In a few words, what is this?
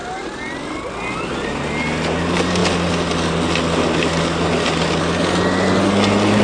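lawn mower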